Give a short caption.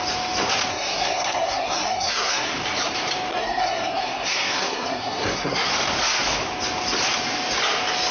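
Pneumatic container leak-testing machine running, with glass bottles knocking and clinking along the conveyor and the test heads clacking in quick, irregular knocks.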